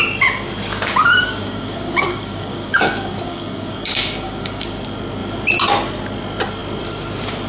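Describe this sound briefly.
Capuchin monkey giving short, high squeaky chirps, among sharp clicks and knocks of a plastic drink bottle being handled and opened on a table. A steady low hum runs underneath.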